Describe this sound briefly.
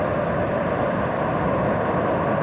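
Twin-engine jet airliner's turbofans running at high power on the runway: a steady rush with a whine.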